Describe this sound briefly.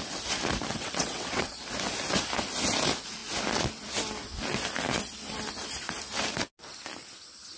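Hand-weeding among upland rice.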